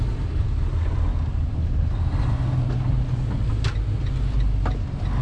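Diesel engine of a Western Star semi truck running steadily under way, heard from inside the cab as a low rumble, with a few sharp clicks in the second half.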